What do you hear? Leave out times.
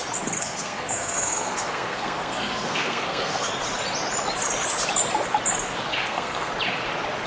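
Nature ambience of birds chirping over a steady rush of flowing water.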